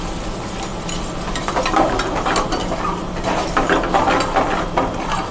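Steel ladle stirring a thick gravy in a stainless steel frying pan, scraping and clicking against the metal pan in quick, irregular strokes, over a steady low hum.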